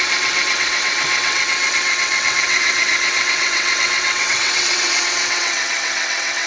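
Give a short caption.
Cordless drill running under load as it cuts a hole through the wall of a plastic water tank for a ball valve.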